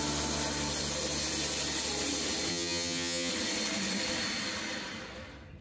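Bandsaw running with a steady hiss over a low motor hum, fading out about four and a half seconds in.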